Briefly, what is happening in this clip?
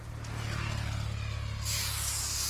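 Two long hissing bursts of paint being sprayed.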